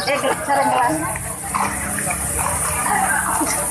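Several people talking indistinctly in the background, with no single clear voice.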